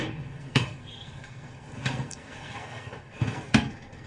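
Metal baking tray being slid into an oven and knocking against the oven rack and rails in several sharp clunks, the two loudest close together near the end.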